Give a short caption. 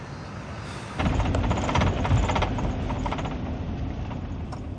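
Low rumble of a moving vehicle with intermittent clattering.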